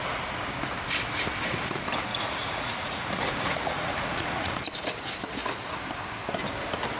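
Tennis ball being hit back and forth with rackets and bouncing on a hard court: a series of sharp pops about a second apart over steady background noise.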